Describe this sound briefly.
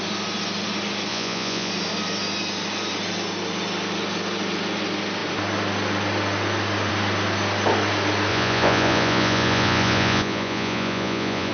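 Wood-Mizer LT70 Wide band sawmill running at a steady hum while its band blade saws through a juniper log.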